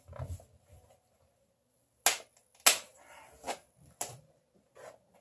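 Worn-out pants being torn apart by hand: about five sharp rips as the threads give way, the two loudest about two seconds in.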